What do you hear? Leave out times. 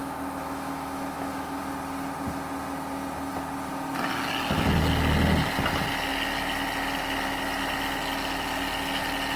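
Porter-Cable high-speed electric buffer running steadily while a foam pad polishes a wooden shift-knob ball.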